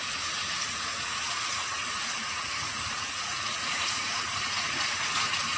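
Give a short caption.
Garlic, onion and raw chicken sizzling in oil in a rice cooker's aluminium pot: a steady hiss that slowly grows louder as the pot heats. A few light knocks come as the chicken pieces are moved about.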